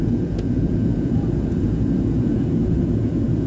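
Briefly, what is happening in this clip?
Steady cabin noise inside a Boeing 737-800 during its descent: a deep, even rumble of the CFM56 turbofan engines and rushing airflow past the fuselage, loud and unbroken.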